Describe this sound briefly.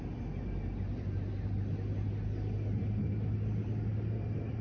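A road vehicle passing.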